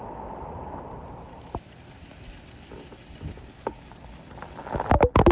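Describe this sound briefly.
Water spraying from a Rain-O-Mat full-circle brass ball-drive sprinkler head, a steady hiss.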